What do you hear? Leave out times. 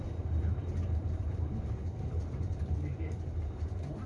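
Interior of a low-floor electric city bus on the move: steady low rumble from the road and running gear.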